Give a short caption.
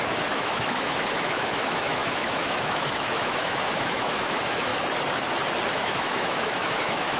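Waterfall, its water rushing in a steady, unbroken hiss.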